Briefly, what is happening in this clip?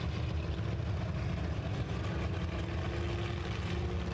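Several dirt-track race cars running laps on a clay oval, their engines droning steadily, with pitch rising and falling as cars pass now and then.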